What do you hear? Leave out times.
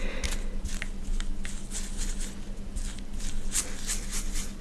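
Close-miked rubbing and wiping on the camera lens as makeup is wiped off it, with irregular clicks, crackles and patches of rustling friction. A faint steady hum runs underneath.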